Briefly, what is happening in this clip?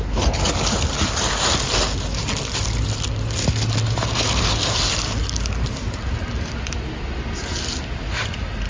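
Rustling and scraping handling noise as the phone is jostled against an arm and clothing.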